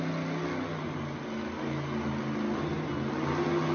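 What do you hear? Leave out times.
Grave Digger monster truck's supercharged V8 running hard under throttle while the truck holds a wheelie on its rear wheels, the engine note wavering as the driver works the throttle.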